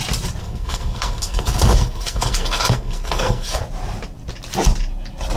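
Cardboard trading card box being handled and opened: rustling and scraping with a few dull knocks, the loudest about two seconds in and near the end.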